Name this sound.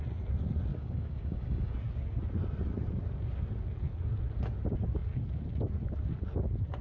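wind noise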